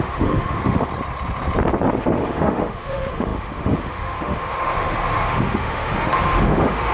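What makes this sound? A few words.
truck engine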